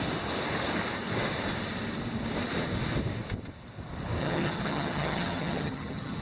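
Wind buffeting the microphone over the rush of waves and spray along the hull of a sailing yacht in rough seas. It surges and eases, with a brief lull about three and a half seconds in.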